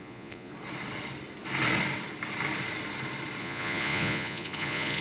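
Industrial lockstitch sewing machine stitching fabric. It speeds up about a second in, runs fast and steady, then stops suddenly near the end.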